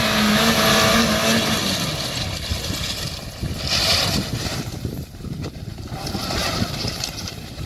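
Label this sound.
car engine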